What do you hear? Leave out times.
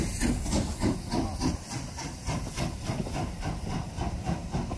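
Lambton Colliery No. 29, an 0-6-2 tank steam locomotive, setting off with a loud hiss of steam from its cylinders.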